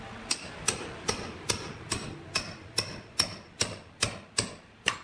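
A hammer striking a metal spike into the end of a log, about a dozen sharp ringing blows at roughly two and a half a second, starting about half a second in and stopping just before the end.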